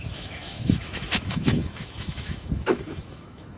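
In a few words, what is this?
handling noise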